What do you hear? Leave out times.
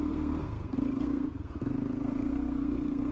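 Single-cylinder four-stroke trail bike engine running under load at steady revs on a rough climb, with some clatter.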